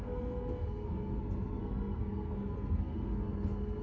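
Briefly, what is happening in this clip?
Cabin noise inside a Boeing 737 MAX 8 taxiing: a steady rumble of its CFM LEAP-1B engines at low power.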